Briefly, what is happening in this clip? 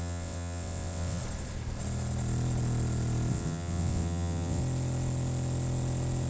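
Honda VTR1000F Firestorm's 1000cc V-twin with a Staintune exhaust, running at road speed through a run of bends.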